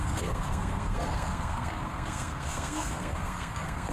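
An old Labrador making a few short, faint whines and squeaks, with scattered sharp clicks that fit crunching treats. A low wind rumble on the microphone is the loudest sound throughout.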